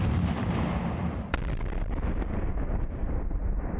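Large outdoor test explosion: a sharp bang at the very start, then a long rumble that lasts throughout. A second sharp crack comes about one and a half seconds in.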